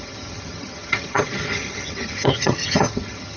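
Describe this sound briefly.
Small wooden toy snowmobiles being handled: irregular light knocks and clacks with soft rubbing and scraping between them.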